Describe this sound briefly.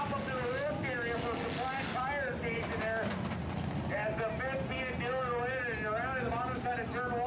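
A field of hobby stock race cars running laps on a dirt oval, several engines overlapping, their pitches rising and falling as the drivers get on and off the throttle through the turns.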